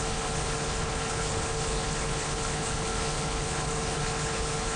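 Steady hiss with a constant electrical hum made of several fixed tones, unchanging throughout; no other sound.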